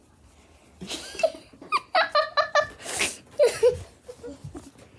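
A child laughing: a quick run of high 'ha-ha' notes about two seconds in, with breathy gasps before and after. The sound fades to faint shuffling near the end.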